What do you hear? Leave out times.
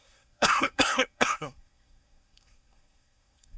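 A man coughing from the burn of habanero-spiced candy.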